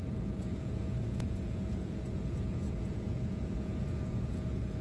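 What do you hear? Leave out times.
Steady low rumble of cabin noise inside an Embraer 175 airliner on approach, from its wing-mounted GE CF34-8E turbofan engines and the airflow over the fuselage. A thin, steady whine holds at one pitch through most of it.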